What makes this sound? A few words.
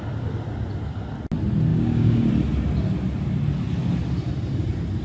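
road traffic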